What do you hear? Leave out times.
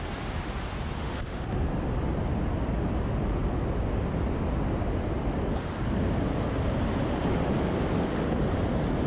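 Whitewater rapids rushing around a kayak as it runs through them, a dense steady roar with water and wind buffeting the microphone.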